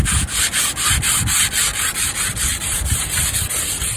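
Hand sanding of the painted steel roof of a narrowboat, rubbing it down for repainting: quick, even scraping strokes, about four a second.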